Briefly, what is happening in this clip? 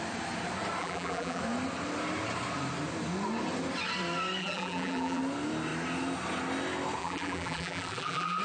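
BMW M5 drifting, heard from inside the cabin: the engine revs rise and fall again and again as the rear tyres squeal.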